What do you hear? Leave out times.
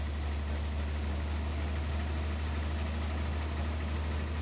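Band sawmill running idle with a steady low hum, without cutting.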